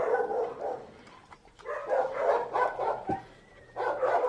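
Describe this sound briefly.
Dogs barking in three stretches of rapid, repeated barks, with short quieter gaps between them.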